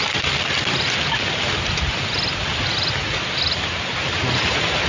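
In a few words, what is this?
outdoor ambience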